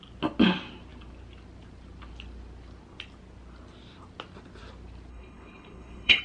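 Close-up eating sounds: a forkful of pancit noodles being chewed, with soft mouth clicks. A metal fork clinks sharply against the plate near the end, ringing briefly.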